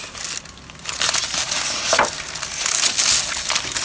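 Paper pages of a handmade junk journal being handled and turned, rustling and crinkling, with one sharp crackle about halfway through as a page flips over.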